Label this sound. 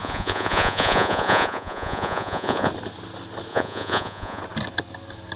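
tarp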